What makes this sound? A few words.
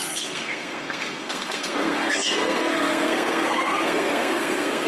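motorbike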